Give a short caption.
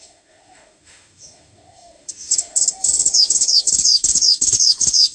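Caged mantenan gunung songbird singing in bursts of rapid, high twittering phrases.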